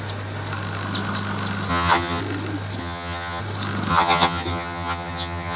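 Marsh tits calling: many short, thin, high chirps, each sliding downward, scattered throughout. Two sharp clicks, one about a third of the way in and one about two-thirds in, are the loudest sounds, over a faint steady low hum.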